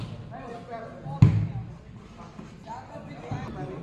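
A volleyball struck by hand during a rally: a loud slap about one and a half seconds in, with a fainter hit at the very start, over scattered voices of an onlooking crowd.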